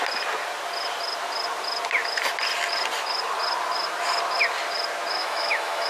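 Insect chirping steadily outdoors: faint, short high chirps repeating about three times a second. A few sharp clicks sound in the first three seconds.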